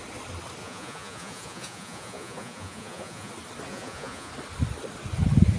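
Steady rushing outdoor noise over flooded rice paddies. About four and a half seconds in, wind starts buffeting the microphone in low, uneven rumbling gusts.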